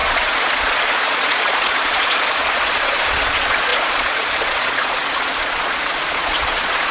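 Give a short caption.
Small forest brook babbling steadily: a gentle, even rushing and splashing of running water.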